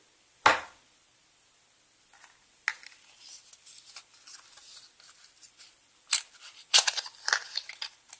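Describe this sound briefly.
Small metal and glass parts of a vape mod and tank being handled.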